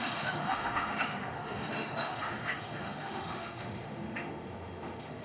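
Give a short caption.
Steel wheels of a gantry crane squealing and grinding on steel rails as it travels, with several high squeals over a steady metallic rumble.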